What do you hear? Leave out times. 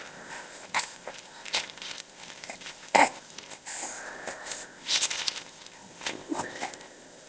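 A baby mouthing and chewing plastic teething rings and link toys: irregular clicks and crinkly handling noises of the plastic against the mouth and hands.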